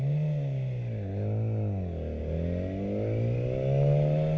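Yamaha R6 motorcycle's inline-four engine running under way, its pitch rising and falling twice, then climbing steadily from about halfway through.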